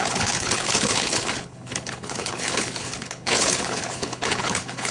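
Brown kraft wrapping paper crinkling and rustling as hands unwrap a parcel, with brief lulls about two and three and a half seconds in.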